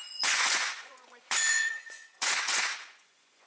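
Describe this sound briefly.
Pistol-caliber carbine firing shot after shot.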